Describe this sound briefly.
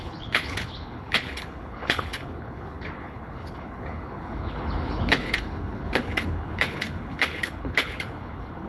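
Upholstery staple gun firing staples along the edge of a fabric-covered sofa back panel: about twenty sharp snaps at uneven intervals, some in quick runs of two to four.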